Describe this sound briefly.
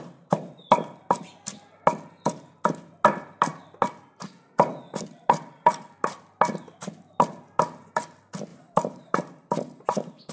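Wooden pestle pounding fresh mint leaves in a clay mortar.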